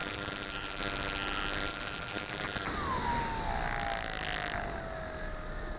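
Engine of a 3/4-scale radio-controlled Piper Cub heard from a camera on board: a steady whining tone that drops in pitch about two and a half seconds in as the engine slows, with stretches of rushing wind noise over it.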